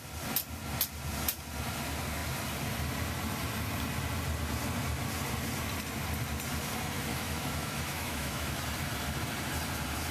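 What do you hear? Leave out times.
Oil burner firing in a cast-iron oil-fired boiler: a steady rumble of the burner fan and flame.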